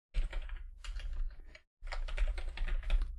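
Fast typing on a computer keyboard: two quick runs of keystrokes, the first starting under half a second in and the second after a brief pause.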